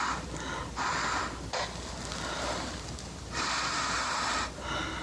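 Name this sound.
breath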